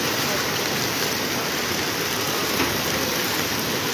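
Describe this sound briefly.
Muddy floodwater rushing through a rain-swollen stream: a steady, dense rushing noise with no break.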